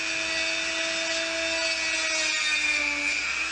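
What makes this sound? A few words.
rotary tool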